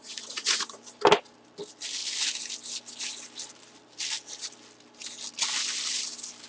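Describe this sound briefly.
Tissue paper rustling and crinkling in bursts as a baseball is unwrapped by hand.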